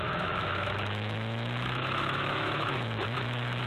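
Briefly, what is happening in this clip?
Suzuki GSX750F motorcycle's inline-four engine under way, over steady wind and road noise.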